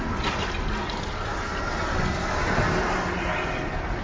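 Tyres hissing on a wet road as a vehicle passes, swelling to a peak about halfway through and then fading.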